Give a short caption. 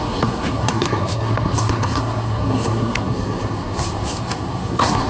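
Tennis balls struck by rackets and bouncing on a hard court.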